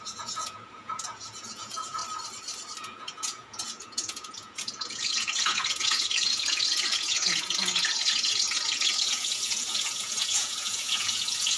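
Soaked, drained cashews and raisins frying in hot ghee in a metal kadai: about four and a half seconds in, a loud, steady sizzle starts, made louder by the water they carry. Before that, the spatula clicks and scrapes against the pan over the quieter ghee.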